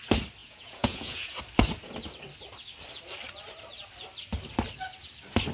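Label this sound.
punching bag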